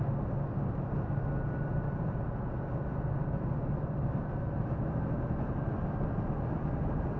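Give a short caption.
1967 Chevrolet Camaro's engine running steadily at cruising speed along with tyre and road noise, heard from inside the car.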